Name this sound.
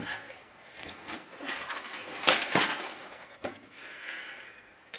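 handling noise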